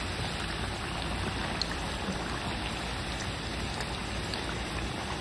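Papdi deep-frying in hot oil in a steel kadhai: a steady soft sizzle with a few faint ticks.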